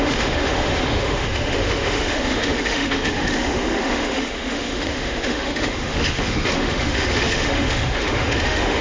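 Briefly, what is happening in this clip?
Mountain bike riding fast down a dirt trail: steady wind rush on the camera microphone and tyres rolling over dirt and rocks, with frequent small knocks and rattles from the bike.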